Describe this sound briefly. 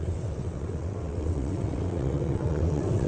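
Jet engines of a formation of Red Arrows BAE Hawk jets flying past, a low rumble that grows gradually louder.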